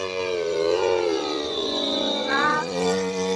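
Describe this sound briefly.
Two-stroke model-411 brush-cutter engine powering a radio-controlled paramotor, running on throttle during a low pass, its pitch falling and rising several times as it flies close by.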